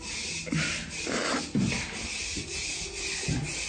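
Aerosol spray-paint can hissing onto a cast-iron radiator, with a louder rush and a low knock about one and a half seconds in.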